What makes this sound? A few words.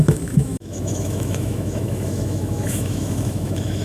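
boat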